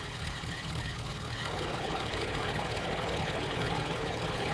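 Vintage farm tractor engine running steadily, getting a little louder about one and a half seconds in as the hydraulic lift takes up the chain and raises the coop.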